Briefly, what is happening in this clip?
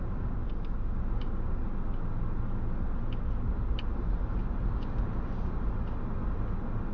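A car driving, heard from inside the cabin: a steady low rumble of tyres and engine, with faint scattered ticks.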